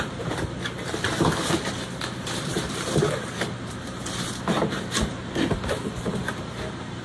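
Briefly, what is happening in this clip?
A long cardboard diamond-painting kit box being handled and opened, and a rolled canvas in plastic wrap taken out of it: scattered rustles, scrapes and light knocks over a steady low hum.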